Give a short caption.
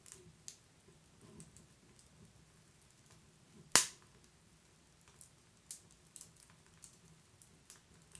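Wood fire crackling: irregular sharp snaps and pops from burning logs.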